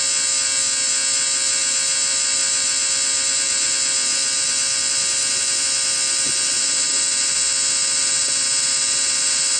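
R1 Wurks 21.5-turn brushless RC motor spinning freely at full speed on a motor analyzer with its can timing set to 10 degrees, a steady high-pitched whine.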